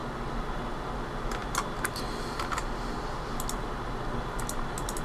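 Computer keyboard and mouse clicks over a steady low hum: a few scattered clicks about one and a half seconds in, then a quick run of about eight key presses near the end.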